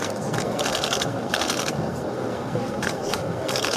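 Camera shutters firing in rapid bursts of clicks, one burst after another with short gaps between.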